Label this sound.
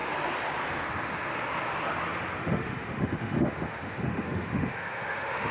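road traffic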